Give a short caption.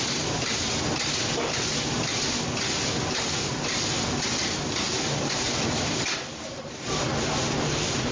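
Automatic fried-rice machine working a steel wok.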